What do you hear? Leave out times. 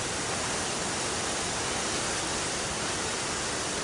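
Sea surf rushing and washing against shoreline rocks.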